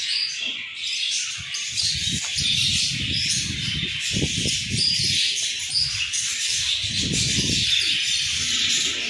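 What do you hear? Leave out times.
A flock of budgerigars chirping and chattering together, a dense, continuous chorus of many overlapping high chirps.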